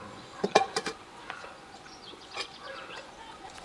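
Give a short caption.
Knife chopping green onion and dill on a wooden cutting board.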